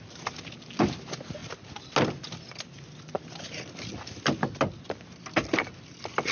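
Wooden boards knocking and clattering as they are handled: a string of sharp, uneven knocks, about eight or nine.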